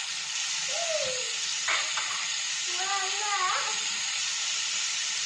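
Flour-coated chicken pieces deep-frying in hot oil in a wok: a steady, dense sizzle and bubbling.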